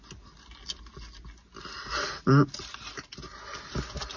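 A mouthful of burger being chewed with the mouth closed: quiet wet chewing and breaths through the nose, with one short hummed 'mmm' of enjoyment about halfway through.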